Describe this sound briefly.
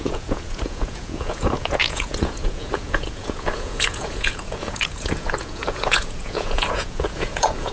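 Close, wet chewing of rice and curry: irregular mouth clicks and smacks, along with fingers mixing rice and curry on a plate.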